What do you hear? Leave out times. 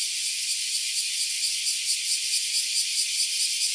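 A dense chorus of Japanese cicadas, bear cicadas (kumazemi) and oily cicadas (aburazemi), buzzing continuously in a high-pitched, rapidly pulsing drone.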